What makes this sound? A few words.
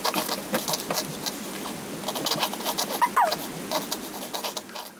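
dog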